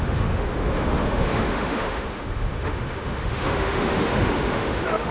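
Ocean surf breaking and washing up the beach, with wind buffeting the microphone in a low rumble.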